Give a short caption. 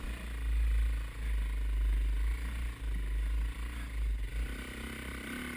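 Dirt bike engine running on a steep, rough trail climb.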